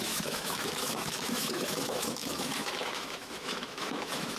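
Rustling and crinkling of packaging being handled, with many small clicks and scrapes.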